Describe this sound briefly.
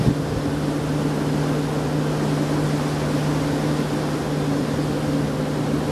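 Steady low drone of a coastal passenger ferry's engines under way, over the rush of water and wind along the ship.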